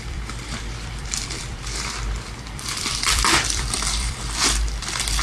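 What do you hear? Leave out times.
Plastic packaging and bubble wrap crinkling as hands handle and unwrap a small parcel, with a few sharper crackles.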